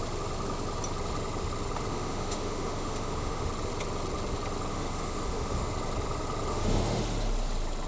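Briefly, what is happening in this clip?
Toyota Corolla four-cylinder engine idling steadily with a thin steady whine.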